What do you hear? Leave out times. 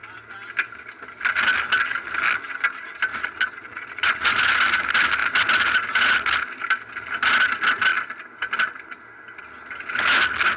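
Rally car engine running hard, heard from inside the cabin, while loose gravel and stones clatter against the car's underside in many sharp ticks and knocks. The level rises and falls in stretches.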